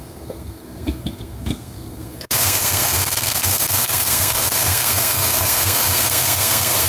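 A few faint soft knocks as sweet potato sticks go into a bowl of batter, then, about two and a half seconds in, an abrupt cut to batter-coated sweet potato sticks deep-frying in hot oil, sizzling steadily.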